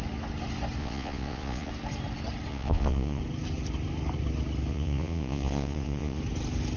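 An engine running steadily at one pitch, a low hum, with a single sharp thump about two and a half seconds in.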